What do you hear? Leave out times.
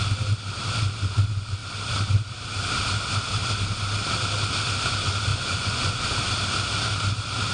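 Steady road noise of a car driving at speed: tyre roar over a low engine hum, dipping briefly a few times.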